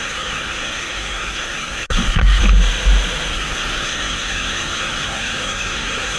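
Steady rush of white water pouring over Big Falls on the Cuyahoga River at low water. About two seconds in, a few loud low thumps break in briefly over it.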